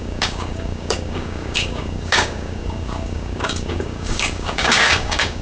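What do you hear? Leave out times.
A person chewing and crunching cookies close to the microphone, faint, with scattered crisp clicks and a few louder spells of crunching.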